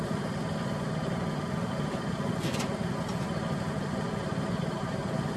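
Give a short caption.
Compact farm tractor's engine idling steadily.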